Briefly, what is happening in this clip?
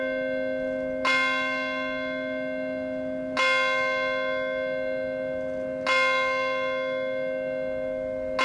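A single church bell tolled slowly.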